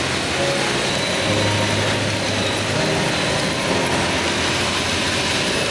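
Steady running noise of a wire-processing line, with liquid pouring from a row of nozzles onto the moving steel wires and splashing into a trough.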